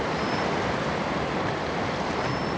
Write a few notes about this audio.
at the seaside, Sound of the waves, Zoom H2n MS+XY